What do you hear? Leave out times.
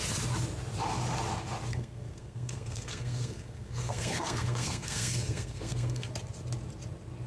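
Pages of a paperback coloring book turned one after another and pressed flat by hand: soft, irregular rustles and swishes of thin printer-grade paper, over a faint steady low hum.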